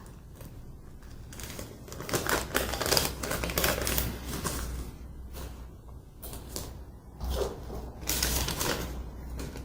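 A folded paper slip crinkles and rustles in irregular bursts as it is taken out by hand and unfolded.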